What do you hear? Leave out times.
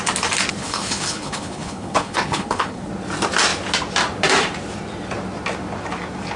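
Cornbread batter being stirred with a Swedish dough hook in a mixing bowl: scattered knocks and clicks of the utensil against the bowl.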